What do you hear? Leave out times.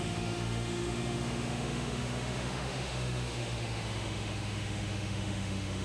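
Diesel tractor engine running steadily.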